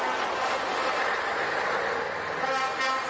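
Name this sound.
truck horn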